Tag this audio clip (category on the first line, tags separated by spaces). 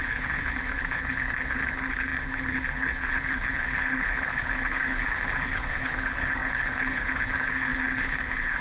Soundscapes > Nature
nature raspberry-pi sound-installation phenological-recording